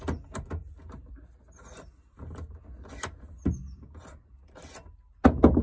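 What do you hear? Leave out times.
Socket wrench undoing a 17 mm seatbelt anchor bolt on a van seat: irregular metal clicks and knocks.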